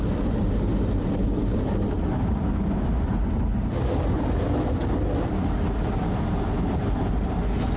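Milan SL velomobile riding on a wet road, heard from inside its shell: a steady, loud rumble of the tyres and drivetrain resonating through the body, with a hiss of spray over it.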